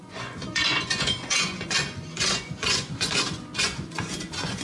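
Metallic clinks and rattles, about two a second, as the steel cutting edge of a hydraulic chassis hole punch is screwed by hand onto its threaded arbor, the metal parts knocking against each other and against the steel plate.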